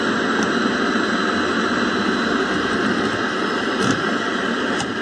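Steady static hiss from the speaker of a 1986 GoldStar-built Montgomery Ward 13-inch colour TV receiving no signal, its screen full of snow. A few sharp clicks come about four and five seconds in as a front-panel knob is turned.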